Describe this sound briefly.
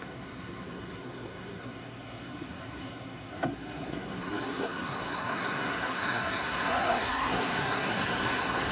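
Lodge & Shipley metal lathe.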